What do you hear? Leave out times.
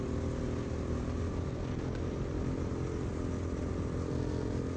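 Racing go-kart engine running hard around a track.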